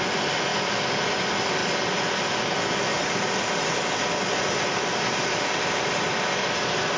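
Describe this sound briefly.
Handheld propane torch burning with a steady, even hiss, its flame held on a cast aluminum joint to heat it for soldering with aluminum rod.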